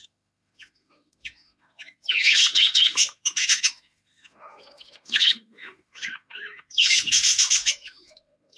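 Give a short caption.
Budgerigar chicks giving scratchy, high-pitched squawks in irregular bursts with quiet gaps between.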